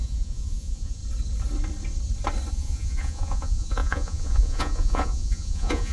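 Steady insect chirring in the background, with a few scattered clicks and knocks as a portable butane camp stove and its plastic cover are handled.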